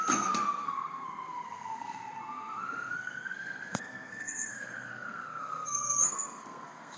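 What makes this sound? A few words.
siren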